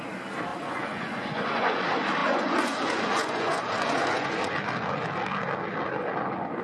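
F-16 Fighting Falcon's jet engine in afterburner on a display pass: a broad rushing jet noise that builds to its loudest about one and a half to two and a half seconds in, with crackle at the peak, then eases a little as the jet pulls away.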